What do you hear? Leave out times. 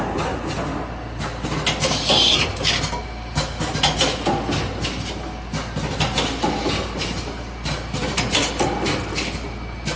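Plastic ampoule forming, filling and sealing machine running: a continuous run of repeated mechanical clacks and knocks over a low steady hum.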